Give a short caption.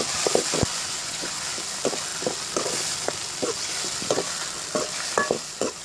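Chopped tomatoes, onions and green chillies frying in oil in a metal pot, sizzling steadily while a metal ladle stirs them, scraping and knocking against the pot many times.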